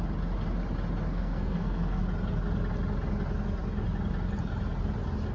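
Steady low drone of a Force Tempo Traveller van idling, heard from inside its passenger cabin.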